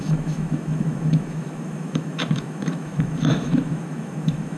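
Small hex screwdriver turning steel screws down into the carbon-fibre top plate of a 5-inch FPV racing frame, giving scattered light clicks and taps, with one sharper click about three and a half seconds in.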